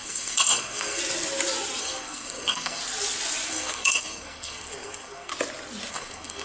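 Chicken pieces being mixed by hand in a wet spice-and-yogurt marinade in a stainless steel bowl: soft scraping and stirring, with a few sharp knocks against the bowl, the loudest about four seconds in.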